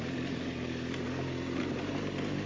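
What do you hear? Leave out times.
BMW R 1200 GS boxer-twin engine running at a steady, low pace on a trail, its pitch drifting slightly up and down, with a few light ticks over it.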